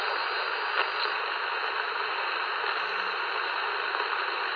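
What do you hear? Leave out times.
President Jackson CB transceiver hissing with steady receiver static through its speaker, squelch open and no voice coming through.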